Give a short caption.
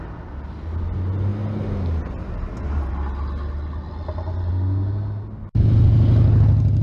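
Classic car engines driving past on the street. One engine speeds up with a rising pitch, and a short whoosh follows.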